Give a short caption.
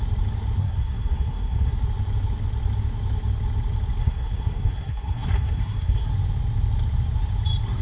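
Motorcycle engine idling steadily with a constant low rumble.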